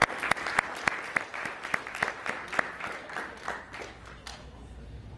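Audience applauding, the clapping thinning out and dying away about four and a half seconds in.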